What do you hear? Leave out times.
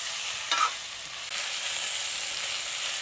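Cauliflower and fish pieces frying in an iron kadai, sizzling steadily, while a steel ladle stirs and knocks sharply against the pan now and then.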